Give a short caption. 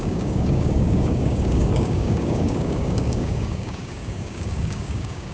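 Steady rain with thunder.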